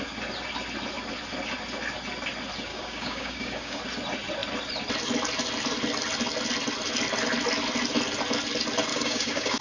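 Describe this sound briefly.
Outdoor ambience that changes abruptly several times.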